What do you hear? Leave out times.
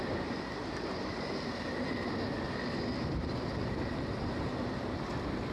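Small boat's motor running steadily under way, a continuous rumble mixed with water and wind noise.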